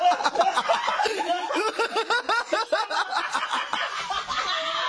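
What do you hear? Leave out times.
Two men laughing hard, in quick repeated peals of laughter that run on without a break.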